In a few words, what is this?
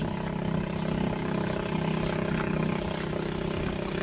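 boat engine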